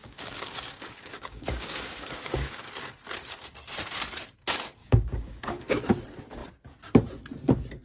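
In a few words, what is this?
tissue paper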